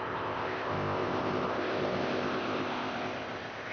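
Steady outdoor background noise: a soft, even rush with a faint low hum and no distinct events, swelling slightly in the middle.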